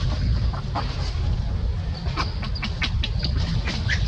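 An animal's short, sharp calls: a few in the first second, then a quick run of them in the second half, over a steady low rumble.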